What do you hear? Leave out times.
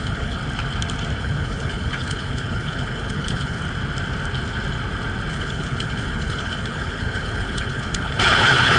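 Underwater ambience picked up by a submerged camera.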